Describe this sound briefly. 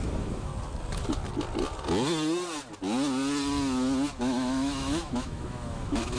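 A dirt bike engine running at high revs, its pitch wavering up and down as the throttle is worked.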